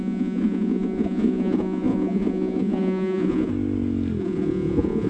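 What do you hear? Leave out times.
Kawasaki KFX quad's engine under way on a dirt trail, revving up and down over and over as the throttle opens and closes.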